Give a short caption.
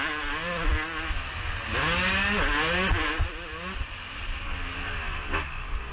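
Yamaha YZ250 two-stroke motocross engine revving hard under race load, its pitch climbing and dropping again and again as the rider accelerates and shifts between corners.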